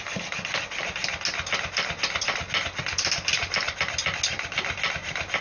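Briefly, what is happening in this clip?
Electric flopping fish cat toy running.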